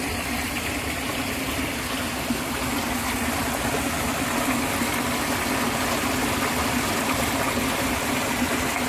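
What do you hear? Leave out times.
Water running steadily along a narrow concrete drainage channel.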